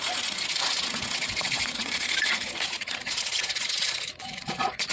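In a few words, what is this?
metal scraping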